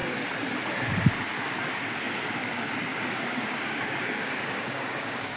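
Steady rushing noise of a rocky forest creek flowing, with a single short bump about a second in.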